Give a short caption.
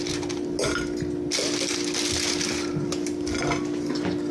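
Aluminium foil crinkling in two bursts as food is handled from a foil packet, with knocks and clinks of cutlery on china plates. A steady low hum runs underneath.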